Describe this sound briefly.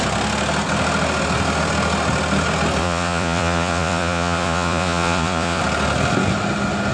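Diesel tractor engine running hard under load as it hauls a heavily loaded soil trailer out of soft ground, rising in pitch at times as it is revved.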